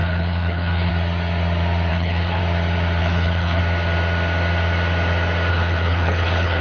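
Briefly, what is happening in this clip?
Vehicle engine running steadily: a constant low hum with fainter tones above it.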